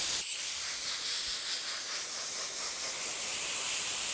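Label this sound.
air blow gun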